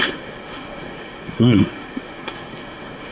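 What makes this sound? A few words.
fork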